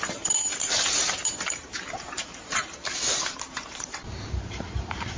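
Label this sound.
dog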